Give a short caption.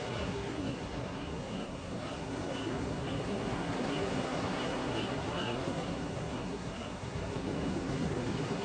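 Steady wash of rough water fading in from silence, with wind.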